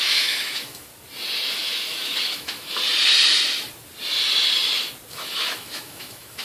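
Heavy, airy breathing close to the microphone, in and out about every second or so in a steady run, with a few faint clicks from handling.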